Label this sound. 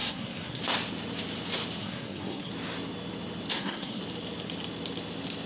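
frying butter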